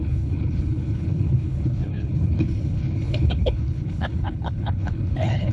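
Steady low road and engine rumble of a moving car, heard from inside the cabin, with a few light clicks about three and a half to four and a half seconds in.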